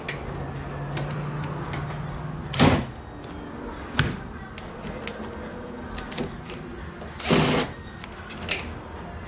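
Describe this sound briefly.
Power drill running in short bursts, opening up bolt holes so a strut tower brace lines up, with sharp knocks of tools and metal parts between.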